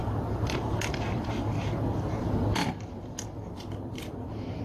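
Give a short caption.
Scattered small clicks and taps of hands fitting and working the carburetor linkage and choke on a two-stroke chainsaw, over a steady low hum.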